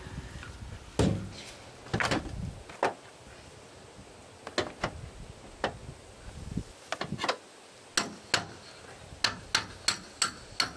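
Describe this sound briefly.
Hammer and pry bar working sheet-metal skirting and wood trim off a mobile home: scattered knocks and scrapes.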